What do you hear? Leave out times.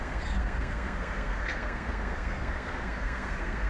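Steady low rumble of wind on the microphone mixed with open-sea noise.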